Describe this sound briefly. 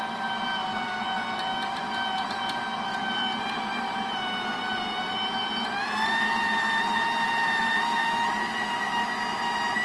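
Hobart MIG welder's wire-feed motor running steadily with a high whine as it pushes soft 0.035-inch aluminum wire through a standard MIG gun's liner.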